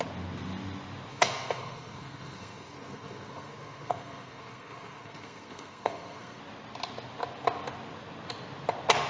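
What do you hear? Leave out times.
Plastic latches of a car instrument cluster clicking and snapping as they are pried free by hand to release the clear acrylic lens cover. The clicks are sharp and scattered.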